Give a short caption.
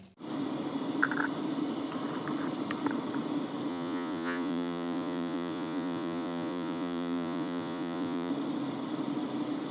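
Sweet and sour sauce bubbling and sizzling at a simmer in a frying pan.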